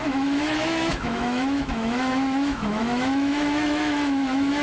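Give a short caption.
Race car engine being driven hard, its revs rising and falling repeatedly as it goes through gears and corners.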